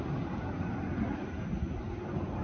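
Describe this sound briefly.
Jet airliner's engines rumbling steadily as it descends on final approach to land.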